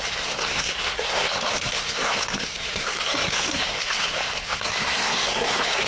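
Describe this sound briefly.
Water sloshing and trickling as a catch of live fish flaps and splashes inside a fishing net held in shallow water. The sound is steady but uneven, made of many small splashes.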